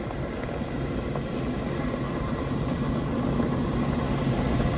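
Steady low mechanical rumble of a large vehicle, growing gradually louder.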